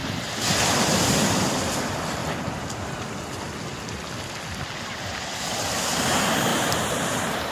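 Small sea waves breaking and washing over a pebble beach, surging twice, with wind buffeting the microphone.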